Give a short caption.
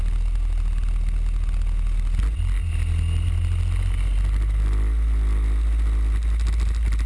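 Suzuki Burgman 650 scooter's parallel-twin engine running under a heavy low rumble.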